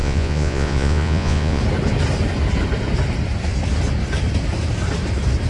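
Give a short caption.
Freight cars rolling past: a steady heavy rumble of steel wheels on rail, with a continuous clickety-clack of wheel sets clicking over the rail joints.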